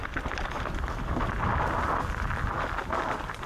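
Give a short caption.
Mountain bike riding fast down a dirt forest singletrack: knobby tyres rolling over packed earth and dry leaves, with frequent knocks and rattles from the bike jolting over roots and bumps. A low rumble of wind on the camera microphone runs underneath.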